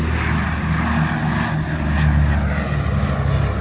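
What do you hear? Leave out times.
The four radial engines of a B-17 Flying Fortress run at takeoff power as the bomber climbs out and passes: a loud, low propeller drone.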